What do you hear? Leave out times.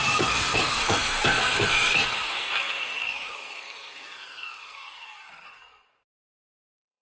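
Logo sting.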